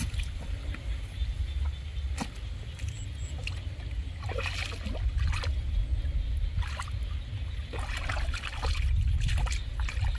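Hands sloshing and splashing in shallow muddy water while feeling through the mud of a ditch for fish: scattered splashes and trickles, busier in the second half. A steady low rumble runs underneath.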